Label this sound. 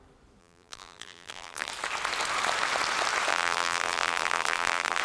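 applause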